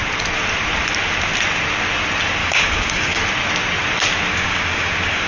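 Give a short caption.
Stainless steel slingshot frames clinking and ticking against each other as they are handled.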